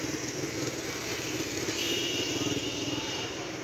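Busy street traffic: motor vehicle and motorcycle engines running as a steady noise, with a thin high tone held for about a second and a half past the middle.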